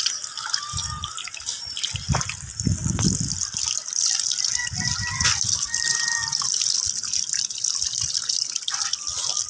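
Water running from a garden tap and splashing onto a rooster's wet feathers as it is washed by hand, a steady hiss of water, with a few dull bumps in the middle.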